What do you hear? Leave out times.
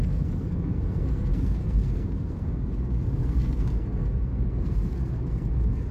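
Steady in-cabin road noise of a car cruising on a toll road: a low, continuous rumble of tyres on bare concrete pavement, with the car's engine humming underneath.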